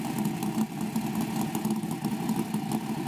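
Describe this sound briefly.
Asphalt modified race car's V8 engine idling steadily and loudly.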